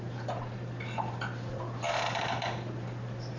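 Lecture-room background noise: scattered faint clicks and a brief louder clattering burst a little over one and a half seconds in, over a steady low hum.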